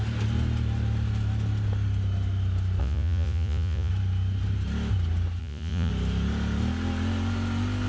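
Honda Talon X side-by-side's 999 cc parallel-twin engine running under throttle through an aftermarket Evo Performance exhaust. It eases off briefly about four and a half seconds in, then the pitch climbs as it accelerates before settling again.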